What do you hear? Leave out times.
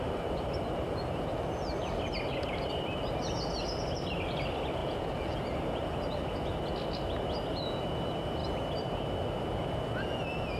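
Steady low outdoor background noise with a faint, steady high-pitched whine.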